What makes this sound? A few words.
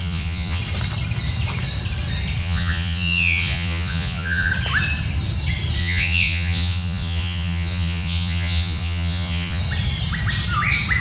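birds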